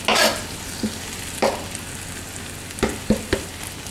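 A knife scraping diced garlic off a cutting board into a cast iron skillet, one strong scrape just after the start, then a few light taps and clicks. Under it, a faint steady sizzle from Brussels sprouts cooking in butter.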